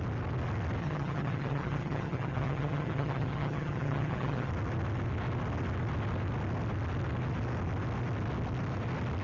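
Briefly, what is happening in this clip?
Harsh noise wall: a dense, unchanging wall of static noise with a heavy low rumble underneath, holding one even level without breaks.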